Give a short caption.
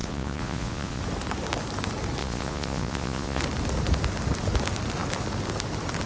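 Heavy rain mixed with small hail pouring down on pavement and on a jacket.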